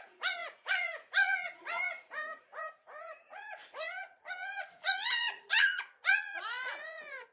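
Black Labrador puppy crying in a steady string of short, high-pitched yelps, about two to three a second, each rising and then falling in pitch. Near the end comes one longer cry that slides lower.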